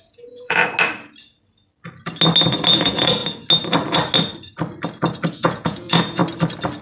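Green peas tipped from a glass bowl into a stone mortar with a short rattle, then a stone pestle pounding them in quick, sharp clinks, several strokes a second, crushing the peas coarsely.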